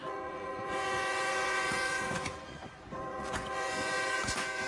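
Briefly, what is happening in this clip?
Locomotive air horn sounding a chord in about six long blasts with short gaps.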